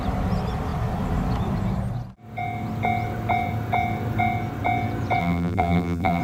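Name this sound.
crossing bell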